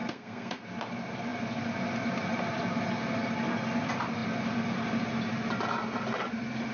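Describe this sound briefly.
Steady hum of commercial kitchen machinery, with a few sharp knocks, mostly in pairs, of a cleaver chopping jerk chicken on a plastic cutting board.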